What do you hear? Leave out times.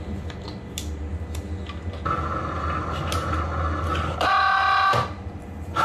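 Cricut Joy cutting machine's small motors whirring as it draws in the loaded sheet of smart vinyl.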